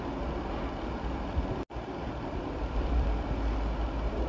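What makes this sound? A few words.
kitchen fan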